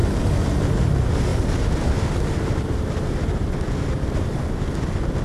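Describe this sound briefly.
Wind rushing over the microphone of a moving Bajaj Dominar motorcycle.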